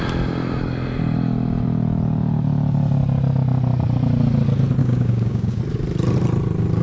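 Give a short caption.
Motorcycle engine running while riding.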